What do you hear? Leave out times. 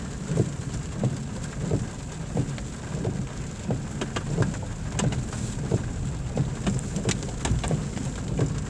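Inside a car's cabin on a gravel track in the rain: a steady low rumble of tyres and engine.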